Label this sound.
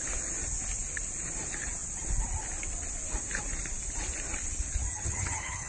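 rooster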